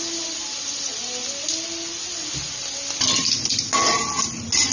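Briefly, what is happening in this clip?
Whole coriander seeds sizzling in hot oil in a steel kadhai, a steady hiss.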